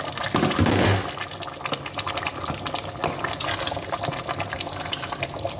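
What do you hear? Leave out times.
Water being poured into a pot of egusi soup, a steady splashing.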